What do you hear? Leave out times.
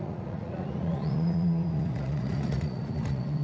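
Inside a New Flyer Xcelsior XD40 diesel transit bus under way: engine and drivetrain drone, its pitch shifting as the bus speeds up and slows, with road noise.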